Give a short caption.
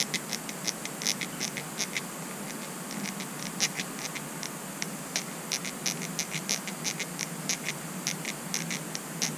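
Squirrel gnawing a nut.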